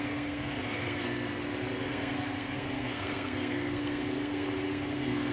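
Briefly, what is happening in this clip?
Hoover Supremacy canister vacuum cleaner running steadily, its motor hum wavering slightly in pitch now and then as it works.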